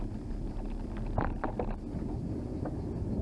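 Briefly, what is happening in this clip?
Wind buffeting the camera microphone and rolling road noise on a downhill descent, growing louder as speed builds.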